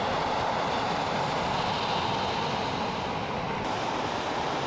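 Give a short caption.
Surf and wind on an open beach: a steady wash of breaking waves.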